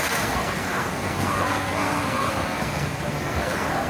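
City street ambience heard from above: motorbike and tuk-tuk engines running and passing, with distant voices from the street.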